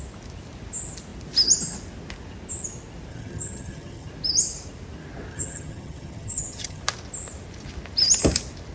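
A small forest bird calling with short, high, falling chirps, roughly one a second. Two or three sharp snaps or cracks come near the end.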